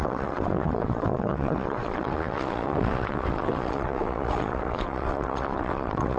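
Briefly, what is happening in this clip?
Sea water sloshing and splashing steadily against a kayak's hull, with many small splashes and wind buffeting the microphone.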